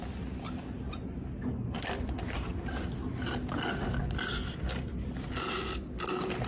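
Iced drink being sipped through a straw from a plastic cup: a run of short, irregular slurps from about two seconds in.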